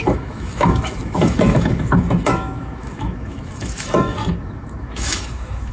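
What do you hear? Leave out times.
Scattered knocks, clunks and light metal clinks as a rebuilt CV axle is manoeuvred into the front hub and suspension.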